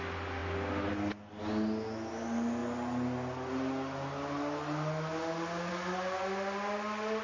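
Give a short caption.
Turbocharged Honda F20B 2.0-litre four-cylinder making a dyno pull.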